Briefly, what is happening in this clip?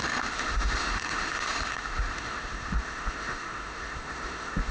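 Water rushing down a water slide as a rider slides through it, a steady splashing rush.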